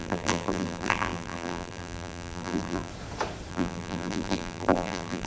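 Light plastic clicks and knocks as a snowblower's electric-starter push-button switch housing is worked apart by hand, with a couple of sharper clicks near the end.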